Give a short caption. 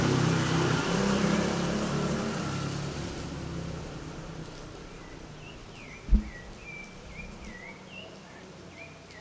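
Steady rain falling.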